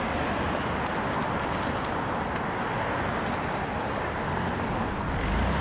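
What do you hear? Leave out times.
Steady street traffic noise of passing cars.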